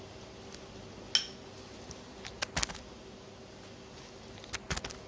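A pastry brush clinking and tapping against a ceramic bowl while beaten egg is brushed onto bread rolls in a pan: a few scattered sharp clicks, one with a brief ring, and a quick run of taps near the end, over a faint steady hum.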